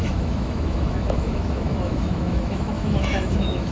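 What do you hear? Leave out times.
City bus running, heard from inside the cabin: a steady low rumble of engine and road noise with scattered rattles and knocks.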